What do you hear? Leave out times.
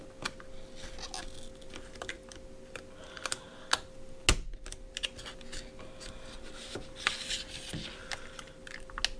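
Box cutter cutting through a hard plastic blister pack, with dense irregular crackling and clicking of the plastic. A steady low hum runs underneath.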